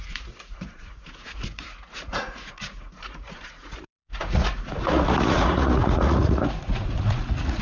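Dogs close to the microphone, quiet small clicks and steps at first. After a sudden break about halfway, loud scuffling and rustling as they crowd in, then a steady low hum with a short high squeal near the end.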